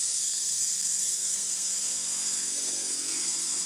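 Steady high-pitched hiss with a faint low hum underneath.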